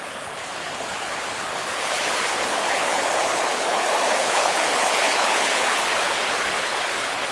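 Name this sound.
jet engine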